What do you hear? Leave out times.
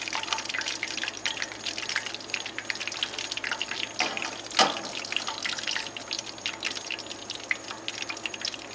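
Hot oil sizzling and crackling steadily in a pan as panko-breaded mangrove snapper pieces fry.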